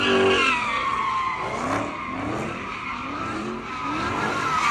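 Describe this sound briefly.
A car sliding in circles on asphalt: tyres squealing in a wavering howl while the engine revs up and down.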